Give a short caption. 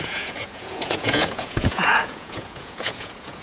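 Irregular clicks, knocks and rustling of hands working among plastic dashboard trim and wiring under a car's steering column, with a few louder knocks.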